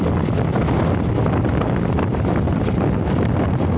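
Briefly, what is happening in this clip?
Steady heavy wind noise on the microphone of a moving vehicle, with engine and road noise running underneath.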